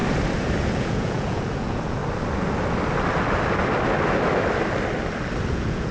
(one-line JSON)
{"title": "Patmos, Kipon, Griechenland - Brechende Wellen", "date": "2003-06-14 14:13:00", "description": "Kiesstrand\nJuli 2003", "latitude": "37.31", "longitude": "26.53", "altitude": "4", "timezone": "Europe/Athens"}